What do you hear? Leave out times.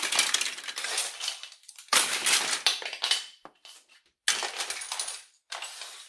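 Toys clattering and rattling as they are tossed and raked into a toy box, in irregular bursts of many quick knocks with short pauses between.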